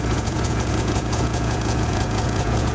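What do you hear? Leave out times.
Arctic Cat Firecat F6 snowmobile's 600 cc two-stroke twin engine, with an aftermarket air intake kit, idling steadily after start-up.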